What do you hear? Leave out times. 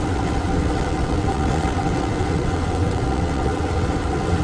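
Steady machine hum with a few held tones and a faint hiss, unchanging throughout.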